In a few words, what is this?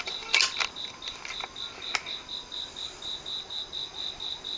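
air rifle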